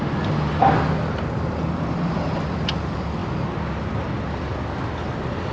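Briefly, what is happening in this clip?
City street traffic.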